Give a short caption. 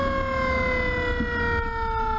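Pierce fire truck's siren on an emergency run.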